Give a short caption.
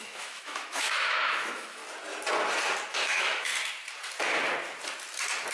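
Old wooden door-frame pieces being wrenched out and handled, giving a series of irregular wooden knocks, clatters and scrapes.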